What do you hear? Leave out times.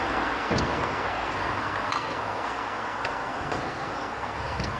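Stunt scooter's wheels rolling over skatepark ramps with a steady rush, broken by irregular sharp clacks and bangs as the scooter lands and knocks against the ramps.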